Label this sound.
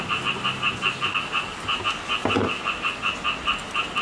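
frog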